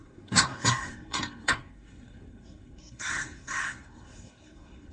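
Iron tawa griddle knocking and clanking four times in quick succession as it is set down on a mud stove, with a short metallic ring, then a crow caws twice.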